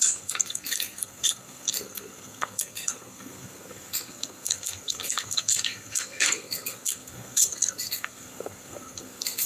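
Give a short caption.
Orange kitten suckling on its littermate's belly: faint wet clicks and smacks that come in clusters.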